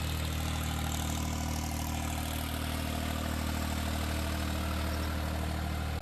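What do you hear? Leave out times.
New Holland 3600 tractor's three-cylinder diesel engine running steadily at low revs.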